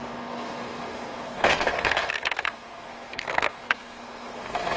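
Two bursts of rapid clattering clicks, like hard plastic or metal parts rattling against each other: a longer one about two seconds in and a shorter one past the middle, with a few single clicks after.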